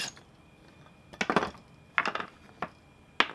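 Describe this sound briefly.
Handling noise from a cast-aluminum tailstock and a wooden router-table sled on a workbench: a series of sharp clicks, knocks and a brief rattle as the casting is unclamped and lifted off the sled.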